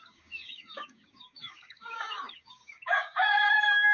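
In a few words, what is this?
poultry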